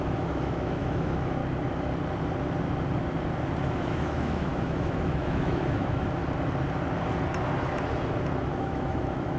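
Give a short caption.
A motorbike engine running steadily at cruising speed, with road and traffic noise.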